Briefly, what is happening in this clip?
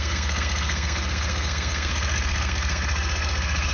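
Honda GROM's 125cc air-cooled single-cylinder four-stroke engine idling steadily, just started after an oil change to circulate the fresh oil.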